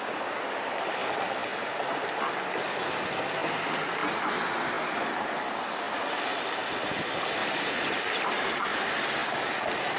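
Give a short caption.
Steady outdoor background noise, an even rushing haze, with a few short sharp clicks scattered through it.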